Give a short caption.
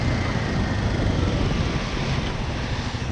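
Motorcycle engine running steadily under way, loud and droning.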